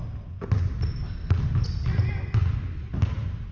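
Basketball bouncing on a hardwood gym floor, several sharp bounces a little under a second apart, with short high squeaks of sneakers on the court.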